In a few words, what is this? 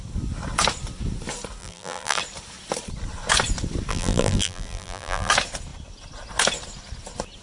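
softball bat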